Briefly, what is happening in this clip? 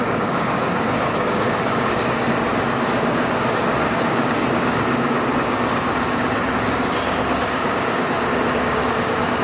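Scania V8 truck engine running steadily under way, heard from inside the cab.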